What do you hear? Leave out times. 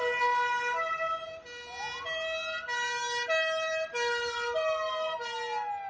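Police sirens.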